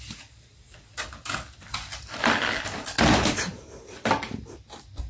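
Bobcat chewing and tearing a cardboard box: irregular cardboard crunching and ripping, with the loudest rip about three seconds in.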